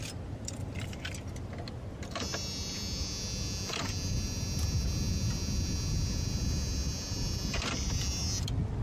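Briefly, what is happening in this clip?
1993 Dodge Ram B250 van's 318 V8 being started.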